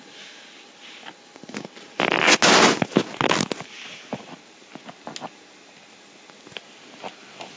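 A burst of rustling, rubbing noise lasting about a second and a half, a couple of seconds in, among scattered light clicks and taps, typical of a hand-held phone being handled while filming.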